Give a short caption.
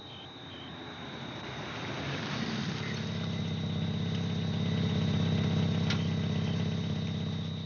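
A car engine running as the car drives up.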